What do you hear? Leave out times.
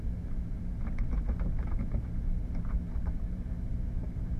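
Typing on a computer keyboard.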